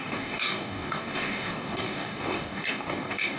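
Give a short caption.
Eating rice by hand from a steel plate.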